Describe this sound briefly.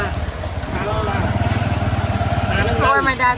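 Tuk-tuk's small engine running with a steady low drone as it drives along a street, with people's voices talking now and then.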